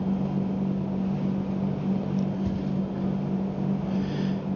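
A knife crunches through the crisp breadcrumb crust of a fried chicken katsu cutlet on a wooden chopping board, once sharply at the start and more faintly a couple of times later. A steady low hum runs underneath throughout.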